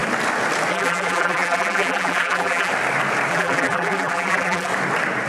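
Audience applauding steadily at the end of a talk, fading out at the very end.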